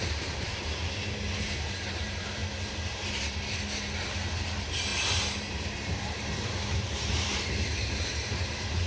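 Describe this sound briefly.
Loaded CSX coal hopper cars rolling past: a steady low rumble of steel wheels on rail, with a rapid clatter of wheels over rail joints.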